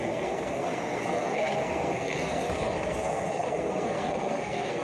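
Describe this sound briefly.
Steady hubbub of a large, echoing exhibition hall: the mixed murmur of many visitors with no single voice standing out.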